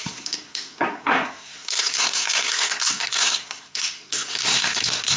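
Packaging crinkling and rustling as it is handled, in several spells of crackling with short pauses between them.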